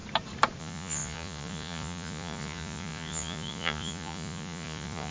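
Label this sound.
bamboo cup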